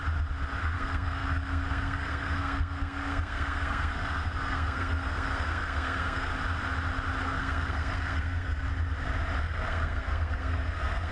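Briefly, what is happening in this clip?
Motorcycle engine running at a steady road speed, holding an even pitch, with heavy wind rumble on the on-board camera's microphone.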